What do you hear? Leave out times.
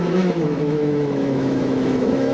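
A race car's engine heard from inside the cockpit, pulling hard with its pitch climbing through the revs.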